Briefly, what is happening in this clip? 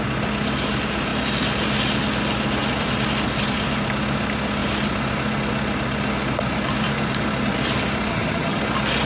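Tractor engine running steadily at a constant speed.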